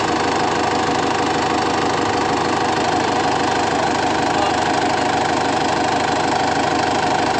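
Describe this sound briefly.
Kubota tractor's diesel engine running steadily.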